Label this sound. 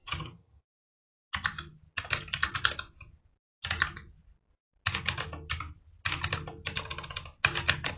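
computer keyboard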